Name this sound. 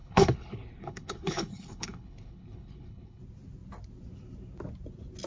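cookware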